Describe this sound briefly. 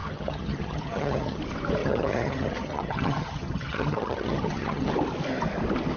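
Kayak paddling on a river: irregular paddle splashes and water sloshing around the hull.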